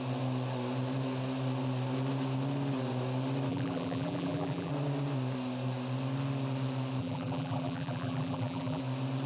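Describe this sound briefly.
Parrot AR.Drone quadcopter's four electric motors and propellers buzzing, picked up close by the camera riding on the drone's hull. The pitch steps up and down several times as the motors change speed.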